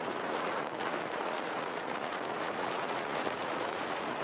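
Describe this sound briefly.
Wind blowing over the microphone, a steady rushing hiss.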